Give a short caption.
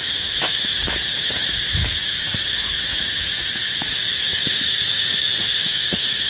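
Steady, high-pitched drone of insects calling in the forest.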